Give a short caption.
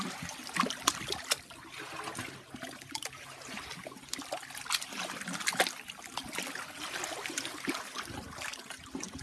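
Shod feet sloshing and splashing through a shallow, fast-flowing stream, with uneven surges of splashing over the steady rush of the water.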